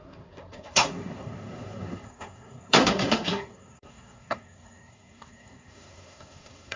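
A black iron wok set down on a gas stove's grate with a sharp metal clank that rings away over about a second. About two and a half seconds in comes a quick run of clicks as the stove's burner is lit.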